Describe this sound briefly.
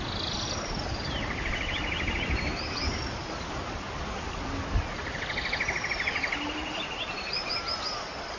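Forest ambience with wild animal calls.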